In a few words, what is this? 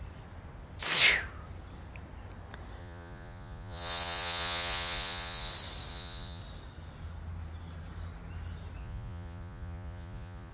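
woman's voice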